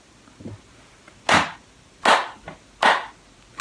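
Hand claps: four sharp claps in a steady beat, a little under a second apart.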